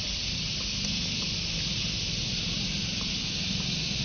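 Steady outdoor background ambience: an even high hiss with a low rumble beneath it and no distinct event.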